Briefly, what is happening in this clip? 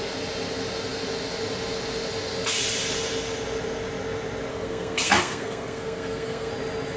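Steady hum of a Long Island Rail Road M7 railcar heard from inside its small restroom.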